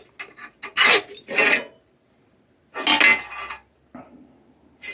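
Steel scriber scratching marking lines into a steel plate along a steel straight edge: about five short, scratchy strokes spread through the few seconds, the loudest a little past the middle.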